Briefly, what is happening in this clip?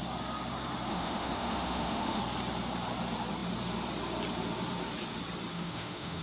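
Insects droning in a steady, high-pitched continuous tone.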